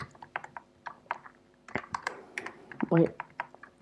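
Typing on a computer keyboard: quick, irregular keystroke clicks, thinning out briefly partway through before picking up again.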